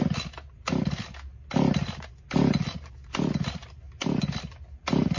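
Echo CS-345 two-stroke chainsaw being pull-started with the choke on: about seven quick yanks of the recoil starter rope, each a short rasping crank of the engine, that never settle into running. The saw is not catching.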